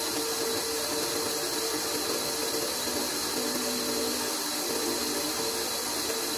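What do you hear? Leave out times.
Large bandsaw running steadily while its blade cuts through a wooden plank: an even, high hiss over a steady hum.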